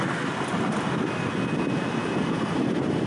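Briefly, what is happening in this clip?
Wind buffeting the microphone of a moving vehicle, over steady road and traffic noise.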